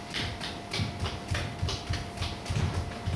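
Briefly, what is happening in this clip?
Footsteps on a hard shop floor.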